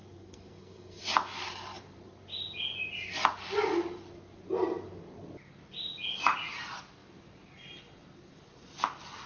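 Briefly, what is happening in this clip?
Chef's knife slicing a halved orange on a wooden cutting board.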